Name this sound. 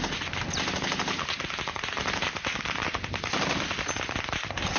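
machine gun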